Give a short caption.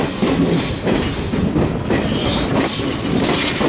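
Indian Railways passenger coach rolling slowly over points and rail joints.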